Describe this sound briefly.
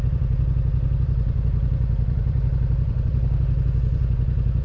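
2019 Yamaha MT-07's parallel-twin engine through a Yoshimura R77 carbon-fibre exhaust, running steadily at low revs for most of the stretch.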